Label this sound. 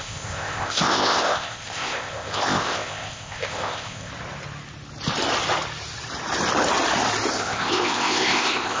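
waves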